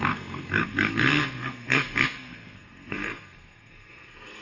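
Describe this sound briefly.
An off-road motorcycle riding through a shallow river ford, its engine revving with the pitch rising and falling under a broad rush of water and spray.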